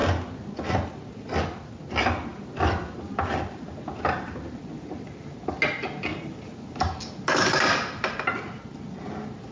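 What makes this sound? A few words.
can opener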